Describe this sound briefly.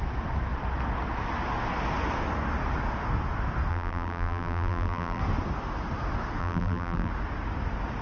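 Road traffic on a busy street: a steady wash of car engines and tyres with a deep rumble, swelling several times as cars pass close by.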